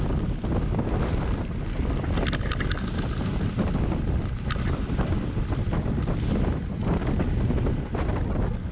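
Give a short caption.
Wind buffeting the microphone: a steady, heavy low rumble.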